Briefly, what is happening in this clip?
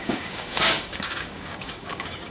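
Several faint, short scrapes of a thin steel feeler gauge being slid along a steel flat plate and poked under the edges of a conrod. The mechanic is checking the rod for bend or twist.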